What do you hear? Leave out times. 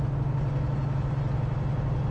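Detroit diesel engine of a Peterbilt 379 semi truck running steadily at an even engine speed, with no revving or gear changes.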